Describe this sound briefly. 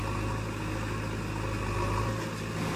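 An engine idling steadily, with a strong low hum.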